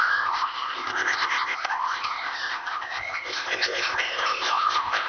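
A group of people laughing together, many voices overlapping.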